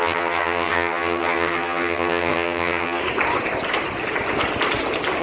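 Audience applauding: many hands clapping in a steady, dense patter that holds at an even level throughout.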